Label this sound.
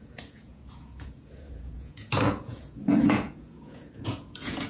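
sewing machine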